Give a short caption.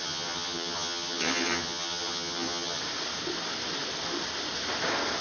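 Curry sauce sizzling in a pan with a steady hiss, the ghee and single cream just added. Now and then a metal utensil knocks against the pan, with a busy spell of stirring clatter from about a quarter of a minute in.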